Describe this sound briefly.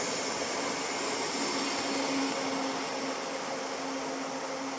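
ÖBB class 1116 Taurus electric locomotive and its double-deck coaches passing close by, with continuous wheel and rail rolling noise.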